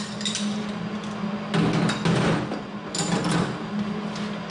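Metal tools and a steel plate knocking and clinking as they are handled and set down on a concrete floor: two louder knocks about two seconds in, then a few lighter clinks. A steady low hum runs underneath.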